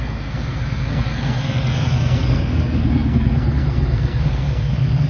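Classic car engines running at a slow parade pace as a Ford Falcon XY GT and then a 1960s Ford Mustang drive past close by. The low engine note grows louder about halfway through as the Mustang draws level.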